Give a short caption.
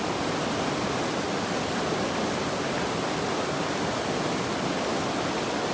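Fast glacial meltwater river rushing over rocks and around a boulder: a steady, even rush of white water with no breaks or changes.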